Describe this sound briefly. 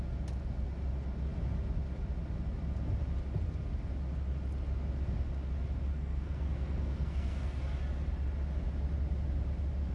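Truck engine and tyre noise heard inside the cab while cruising on a highway: a steady, low drone.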